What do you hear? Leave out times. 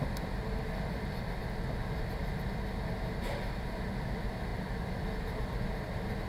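Steady, unchanging low rumbling hum of background machine or room noise, with two faint ticks.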